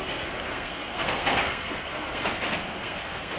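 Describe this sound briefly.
Inside a JR 115-series electric multiple unit motor car (MoHa 115) running at speed: the wheels clack irregularly over rail joints over a steady rumble, with a low hum from the traction motors and gears beneath the floor.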